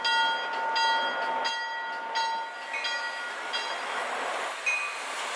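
Approaching diesel commuter train's locomotive bell ringing in even strokes about every 0.7 s. The bell fades out about three seconds in as the noise of the train grows louder, with a sharp click near the end.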